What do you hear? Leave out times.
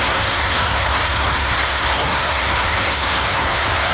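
Shallow creek water flowing over rocks: a steady, even rushing, with a low rumble underneath.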